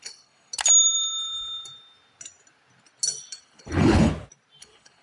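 Metal clinks as rocker arm parts are fitted into a Hero Splendor Plus cylinder head: a sharp click, then a clink about half a second in that rings on briefly like a small bell, and a few light ticks. Near the end comes a short, loud whoosh.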